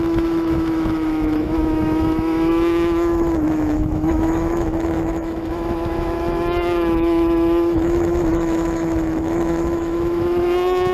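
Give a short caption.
Racing superbike engine at high revs, heard onboard: a steady high drone held around 10,000–11,000 rpm in third gear.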